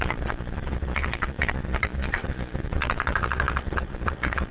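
Computer keyboard keys clicking in short irregular runs as text is typed, over a faint low hum.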